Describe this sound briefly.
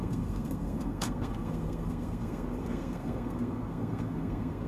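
Car cabin noise while driving, heard from inside: a steady engine and road rumble, with a few faint clicks or rattles scattered through it.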